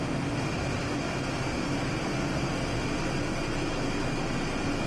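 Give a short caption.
Countertop blender motor running steadily at a high speed setting, with a constant whine, as it purées a thick carrot muffin batter.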